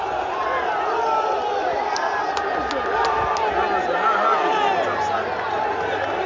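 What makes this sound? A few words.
crowd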